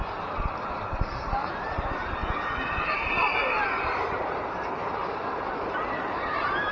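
Outdoor crowd ambience: faint distant voices and calls over a steady background hiss, with soft low knocks from footsteps on a wet path.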